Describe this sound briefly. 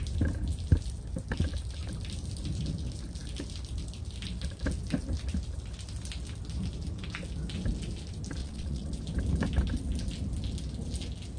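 Rain falling in a summer storm: a steady hiss of rainfall with many irregular drops and drips tapping on nearby surfaces.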